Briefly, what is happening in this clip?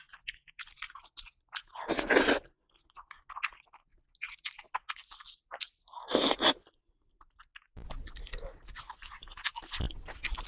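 Close-miked chewing of spoonfuls of rice in gravy: a run of small wet crackles and clicks.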